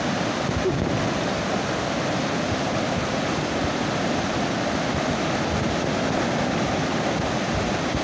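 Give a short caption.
Muddy floodwater of a swollen river rushing over rocks, a steady rush of water.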